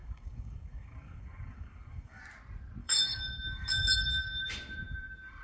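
A metal temple bell is struck three times, starting a little past two and a half seconds in, about a second apart. Its ringing tone hangs on after the last strike.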